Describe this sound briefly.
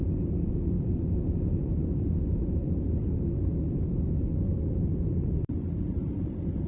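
Jet airliner cabin noise heard from inside the cabin: engines and rolling rumble as a steady, loud, deep rumble while the aircraft moves on the ground.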